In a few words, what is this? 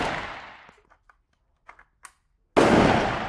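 shotgun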